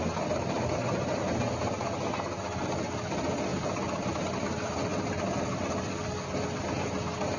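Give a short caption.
YMPJ218 mobile wood chipper running under load as logs are fed into it from its infeed conveyor: a loud, steady, dense machine noise of the chipper chewing up wood.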